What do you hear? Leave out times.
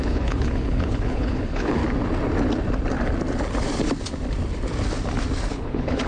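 Giant Reign E+1 e-mountain bike ridden along gravel and a leaf-covered dirt trail: a steady rushing noise of wind and rolling tyres, with scattered clicks and rattles from the bike over the rough ground.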